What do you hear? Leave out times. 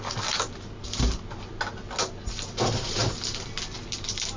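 Hands unwrapping a sealed trading-card hobby box and tearing open its foil card pack: irregular crinkles, rustles and sharp clicks of plastic wrap, foil and card stock being handled.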